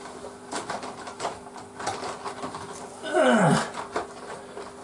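Light clicks and taps of model railway rolling stock being handled and re-railed on the track after a derailment. About three and a half seconds in comes the loudest sound, short and falling steeply in pitch.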